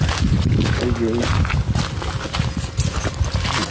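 Footsteps on a gravel dirt road, an irregular run of low thuds as the person holding the camera walks. A brief murmur of a voice about a second in.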